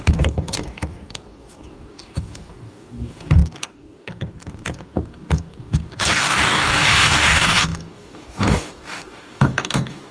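Clicks and knocks of a screwdriver and metal parts on an RV door's lock handle. About six seconds in, a power screwdriver runs for about a second and a half, backing out one of the handle's mounting screws, and a few sharp knocks follow.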